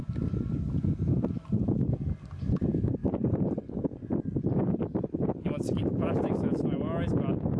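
Wind rumbling on the microphone, with small clicks from handling. An indistinct voice comes in near the end.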